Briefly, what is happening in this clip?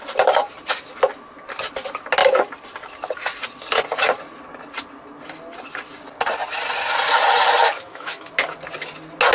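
Workshop handling sounds: sharp knocks and clatter of a steel ruler and plywood boards on a workbench.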